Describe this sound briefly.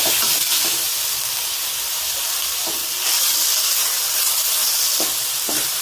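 Chicken livers sizzling as they fry in a wok, stirred and turned with a wooden spatula that knocks and scrapes against the pan.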